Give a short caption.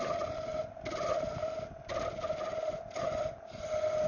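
Wood lathe turning a large wooden vase blank while a hand-held gouge cuts into the spinning wood, a scraping cut over a steady hum.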